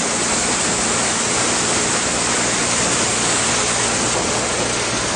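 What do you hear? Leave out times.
1939 Case threshing machine running under belt drive from a 1952 Case LA tractor, threshing wheat bundles as they are fed in. It makes a loud, steady rushing noise over a steady low drone.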